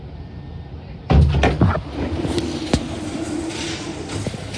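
CAF Urbos 3 light rail vehicle's passenger door opening at the push of its open button: a heavy thud about a second in, a few knocks, then a steady hum from the door mechanism with a sharp click partway through.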